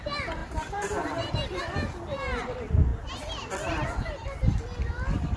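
Children playing, their high voices calling and chattering at a distance with no clear words, and a low thud on the microphone about two and a half seconds in.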